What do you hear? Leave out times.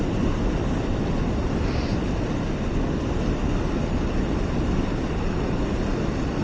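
Steady rush of river water pouring over a dam into white water.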